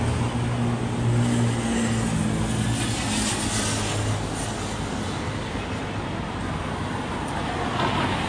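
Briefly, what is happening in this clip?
Road traffic: cars passing by one after another, each swelling and fading as it goes past.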